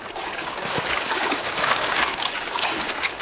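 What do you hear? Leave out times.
Polar bears' paws crunching and crackling through thin, slushy new sea ice, with slush and water sloshing.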